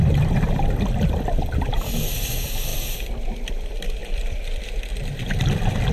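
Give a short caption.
Scuba diver's regulator breathing recorded underwater.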